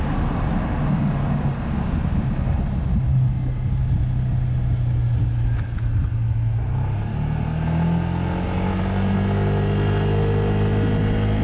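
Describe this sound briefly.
2020 Yamaha SMax scooter's 155 cc single-cylinder engine running under way, over a heavy rush of wind noise.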